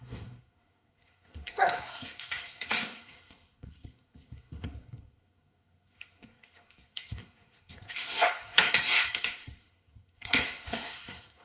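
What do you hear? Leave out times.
A Rhodesian Ridgeback nosing and pushing a plastic Wobbler treat dispenser across a wooden floor: the toy knocks over and rocks on the boards, mixed with the dog's sniffing.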